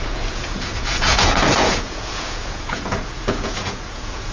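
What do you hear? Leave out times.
Serrated bread knife sawing through a loaf of bread on a wooden cutting board in quick back-and-forth strokes, in two long spells.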